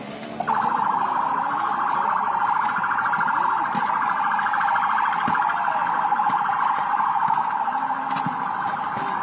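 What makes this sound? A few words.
alarm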